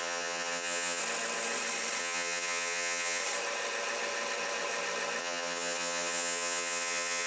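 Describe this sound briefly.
Handling clicks and knocks as a belt is fitted on a 1x30 belt sander.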